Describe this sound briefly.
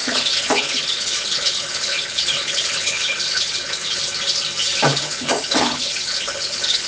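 Oil with ginger-garlic paste sizzling steadily in a pressure cooker on the stove.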